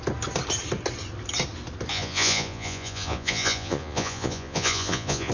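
A utensil stirring food in a dish, with irregular clinks and scrapes against the dish.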